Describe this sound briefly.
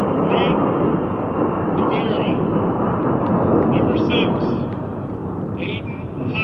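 An aircraft passing overhead.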